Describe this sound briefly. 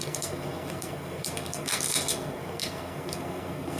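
Diamond painting supplies being handled: scattered light clicks and rattles of small plastic storage containers and resin drills.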